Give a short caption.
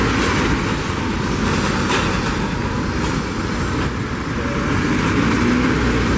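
Steady engine rumble and hiss from a Boeing 767 freighter being towed by a tug.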